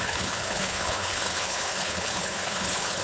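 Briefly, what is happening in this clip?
Electric jigsaw running steadily as its blade cuts across a softwood batten.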